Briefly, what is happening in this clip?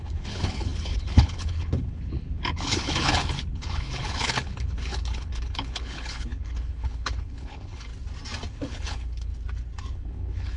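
Food packaging being handled, with irregular rustling, scraping and crinkling, over a steady low hum.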